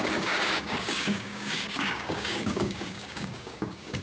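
Cardboard box rustling and scraping as a tower speaker is slid and lifted out of it, loudest at first, with a light knock near the end.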